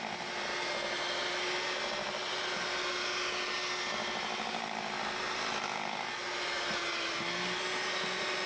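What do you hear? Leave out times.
Electric hand mixer running steadily with a constant whine, its beaters churning a thick chocolate-and-cream truffle mixture in a stainless steel bowl.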